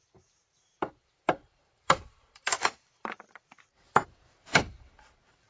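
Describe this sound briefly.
A squared wooden post being worked with a hand tool.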